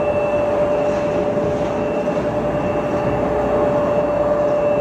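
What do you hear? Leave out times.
Steady, loud machine running noise with a constant hum at a few fixed pitches.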